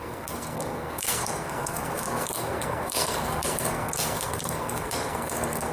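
Crisp lettuce leaves crackling and snapping as they are torn and folded by hand: a run of sharp, irregular crackles, the loudest about a second in and again about three seconds in.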